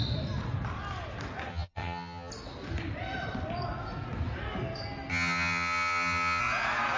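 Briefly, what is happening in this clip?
Basketball game in a large echoing gym: a ball dribbling, sneakers squeaking on the hardwood and crowd voices throughout.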